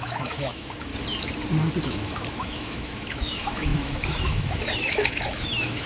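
Birds chirping: many short, high notes that each drop slightly in pitch, repeated on and off throughout, over a low background hum.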